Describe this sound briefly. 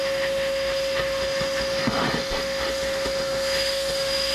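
Chemical Guys DetailVac corded handheld vacuum running steadily with a constant whine, its crevice tool sucking dirt and debris from a car's plastic seat-track trim.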